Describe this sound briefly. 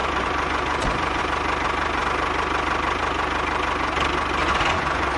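Tractor engine running steadily with a knocking low beat.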